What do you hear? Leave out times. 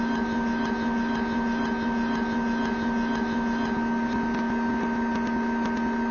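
Steady electrical hum at a few fixed pitches.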